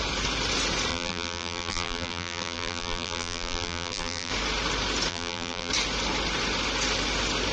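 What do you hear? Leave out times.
Concrete mixer truck running steadily as wet concrete is discharged down its chute, with scattered sharp clicks.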